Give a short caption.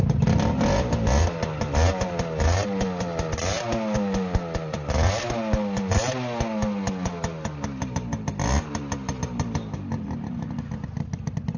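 Yamaha RX100's two-stroke single-cylinder engine revved over and over with throttle blips.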